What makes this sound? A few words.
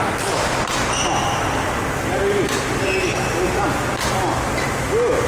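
badminton racket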